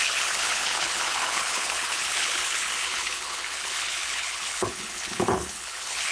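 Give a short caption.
Raw sliced chicken hitting hot oil in a wok and frying with a steady loud sizzle that starts suddenly as it goes in. It is stirred with a wooden spatula, with a few knocks of the spatula against the pan.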